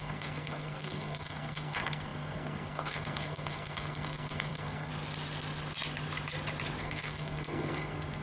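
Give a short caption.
Scratching, crackling handling noise from fingers and a tool working at a smartphone's glued-in battery.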